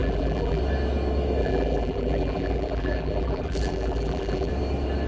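EMD GT42ACL diesel-electric locomotive's engine running steadily at standstill, heard up close at the coupling end as a loud, even rumble with a few steady tones over it. A short hiss comes about three and a half seconds in.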